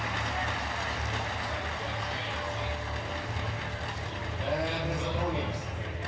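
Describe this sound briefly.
Outdoor arena ambience: a steady low rumble under a crowd murmur.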